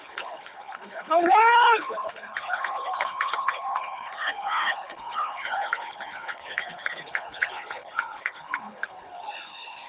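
Football stadium crowd and sideline voices calling out, with one loud shout about one and a half seconds in and a run of quick, sharp taps in the second half.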